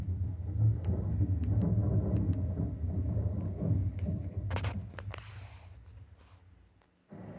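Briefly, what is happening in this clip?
Recorded thunder played back by an Arduino-driven storm cloud lamp to go with its lightning flash.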